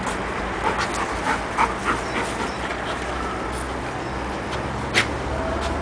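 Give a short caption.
Central Asian shepherd dogs moving about and sniffing.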